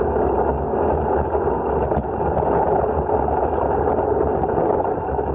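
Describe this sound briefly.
Side-by-side UTV driving a gravel trail at around 25 to 30 mph: steady engine drone mixed with tyre and gravel noise, heard from inside the cab.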